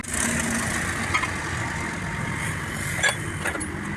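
Steel tools clinking against a truck's wheel hub and axle end a few times, with a sharp clink at the start, another about a second in, and the loudest about three seconds in, over a steady background hum.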